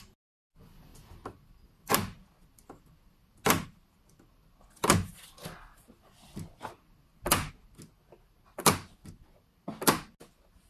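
Magnetic fly screen frame being pulled open and snapping back against the window frame's magnetic strip: about seven sharp clacks, roughly one every second and a half.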